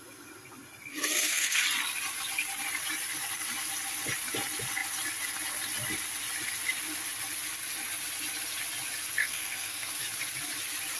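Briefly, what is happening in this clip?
Halved cherry tomatoes and chili frying in hot oil in an open pan: a steady sizzle with constant fine crackling and spitting.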